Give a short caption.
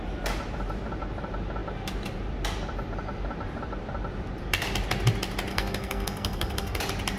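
Shining Crown video slot machine playing spin after spin: clusters of sharp clicks as the reels stop, with a faint beeping tone between them.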